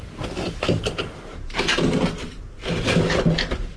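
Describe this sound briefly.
A cast-iron wood stove being stoked: its door opened, the coals stirred and split logs loaded into the firebox, giving a run of metal clanks, scrapes and wooden knocks.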